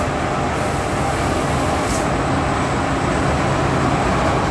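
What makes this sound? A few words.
spray gun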